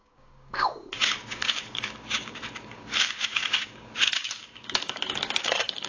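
Plastic layers of a black speed cube turning and clicking under the fingers, in repeated bursts of clattering and scraping.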